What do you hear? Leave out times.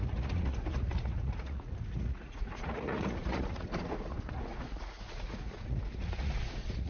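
Wind buffeting the action camera's microphone as a mountain bike descends a rough dirt trail, with the tyres running over dirt and rocks and the bike knocking and rattling over the bumps.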